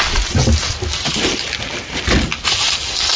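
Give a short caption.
Bubble wrap being handled and pulled off a small item, crinkling with irregular sharp crackles, and two soft thumps.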